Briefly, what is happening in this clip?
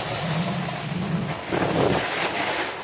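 Rush of wind on the microphone together with the hiss and scrape of a snowboard sliding over packed snow while riding downhill.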